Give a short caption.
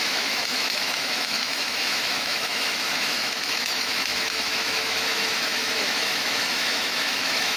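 Automatic double circumferential seam welder: two gas-shielded wire-fed welding torches arc-welding the girth seams of a slowly rotating steel tank at once, a steady even hiss with a faint hum under it.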